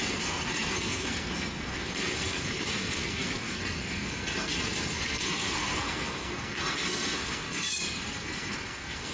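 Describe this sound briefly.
A train rolling past: a steady rumble of wheels on rail with repeated clusters of sharp wheel clicks, the clickety-clack of wheels over the rails.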